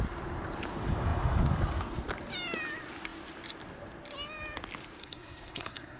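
Orange tabby stray cat meowing three short times close to the microphone. A low rumble about a second in is the loudest sound.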